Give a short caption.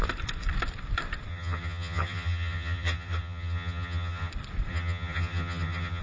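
Wind buffeting the microphone, with frequent sharp clicks and rattles from a rigid 29er mountain bike rolling over a rough grassy track.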